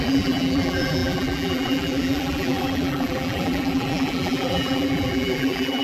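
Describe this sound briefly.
Freight train wagons rolling past at close range.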